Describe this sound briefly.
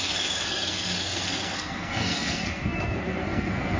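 Automatic log segment saw running, its motor and drive humming steadily.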